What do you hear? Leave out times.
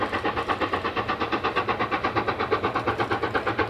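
Steam locomotive approaching under power, its exhaust beat coming as a fast, steady rhythm of chuffs that grows steadily louder.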